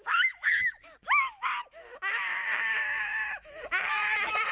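Children shrieking and squealing in high-pitched voices: a few short yelps in the first two seconds, then two long held squeals.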